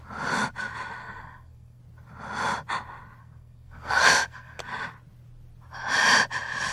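A woman breathing heavily in distress: four loud breaths about two seconds apart, over a faint steady low hum.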